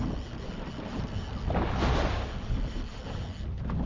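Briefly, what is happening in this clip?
A fishing boat's outboard motor runs steadily at trolling speed, with wind and waves against the hull rising and falling in irregular surges.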